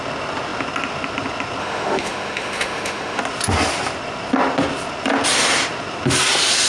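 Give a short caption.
A knife and rolled fondant being handled on a work surface: short stretches of scraping noise and a few light clicks and taps.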